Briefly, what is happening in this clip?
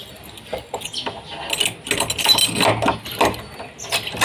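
Keys jingling and clicking against a door lock and latch as the door is unlocked.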